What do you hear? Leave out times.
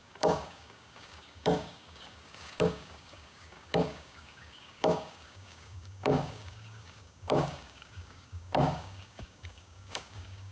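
Stone axe chopping into a freshly felled tree trunk.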